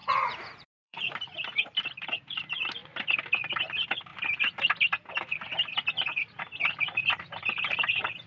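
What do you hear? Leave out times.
A flock of young kampung chickens cheeping continuously in high, rapid peeps while crowded around a feeder, with many short clicks mixed in.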